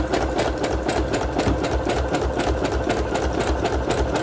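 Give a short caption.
Brother electric sewing machine running steadily, its needle punching a rapid, even rhythm as it sews a zigzag stitch through the paper edge of an envelope.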